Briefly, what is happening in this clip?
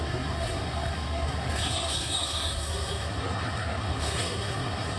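GE ES44C4 diesel locomotive creeping past at close range, its V12 diesel engine running with a steady low drone.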